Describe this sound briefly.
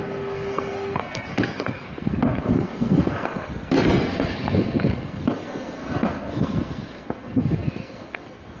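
Fireworks display: sharp bangs at irregular intervals.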